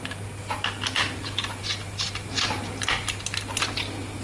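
Small screwdriver clicking against screws and the plastic underside of a Logitech M705 wireless mouse as its screws are driven back in: a string of light, irregular clicks and taps, the sharpest about a second in and again about three seconds in.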